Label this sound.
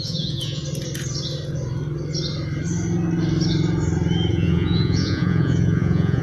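bird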